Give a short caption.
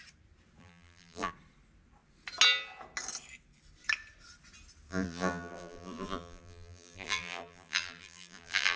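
Metal headlight buckets and a headlight being handled and fitted together on a workbench.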